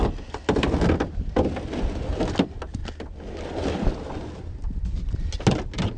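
Plastic kayak hull scraping and grinding over crusty snow and ice as the boat is shoved along and climbed into, with irregular knocks and crunches.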